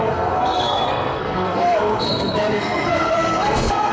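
Tournament gym ambience: many voices of coaches and spectators shouting across a large hall, with brief high-pitched squeaks or whistle tones and a thump just before the end.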